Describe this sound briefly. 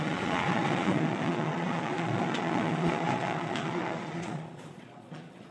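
John Deere 7330 tractor's six-cylinder diesel engine running hard under throttle.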